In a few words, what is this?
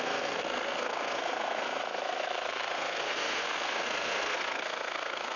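helicopter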